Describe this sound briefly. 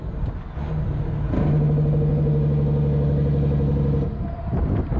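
Freightliner Classic semi truck's Detroit diesel engine, heard from inside the cab, running under load. Its note changes in steps several times, typical of gear changes.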